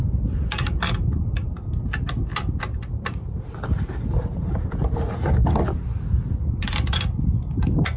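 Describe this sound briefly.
A series of irregular metallic clicks as brass .375 H&H cartridges are pressed into the magazine of a stainless Winchester Model 70 bolt-action rifle.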